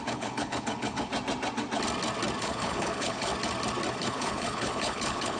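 Computerized embroidery machine stitching lettering onto fabric in a hoop, its needle running in a rapid, even rhythm. The sound grows louder and fuller about halfway through.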